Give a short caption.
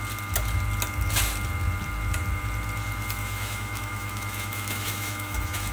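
A machine runs with a steady electric hum while a clear plastic bag of fried shallots crinkles and crackles as it is handled.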